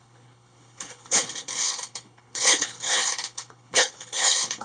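Squeaky chair creaking and squeaking in a run of irregular bursts, about five of them, starting about a second in.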